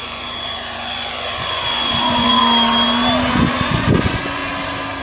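FMS P-40 Warhawk RC model's electric motor and propeller whining as it flies past, building to a peak about two and a half seconds in and then fading. There are a few low thumps on the microphone about three and a half seconds in.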